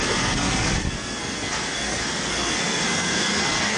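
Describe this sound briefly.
Steady, loud running noise of an outdoor refrigeration plant: a rack of refrigeration compressors and a large electric pump motor running together, with a steady hum under the noise.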